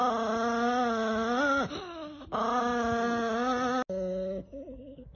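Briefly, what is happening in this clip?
Small white Chihuahua giving long, wavering whine-growl vocalisations, a 'talking' sound, in several drawn-out phrases with short breaks between them.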